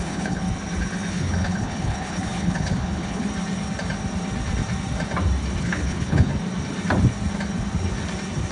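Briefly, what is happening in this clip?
Hyd-Mech S23A horizontal bandsaw running with a steady motor hum and a thin high whine.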